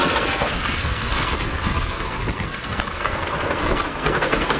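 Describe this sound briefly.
Wind buffeting the microphone with a steady low rumble, mixed with tyre and frame rattle from an electric mountain bike being ridden down a trail.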